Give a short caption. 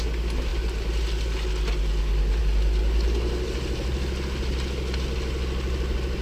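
Ford Ranger T6 pickup truck driving slowly over a muddy track: a steady low engine rumble whose pitch shifts a few times as the throttle changes.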